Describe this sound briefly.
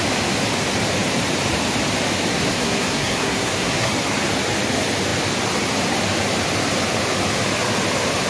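Steady rush of spring water running over rocks and small cascades.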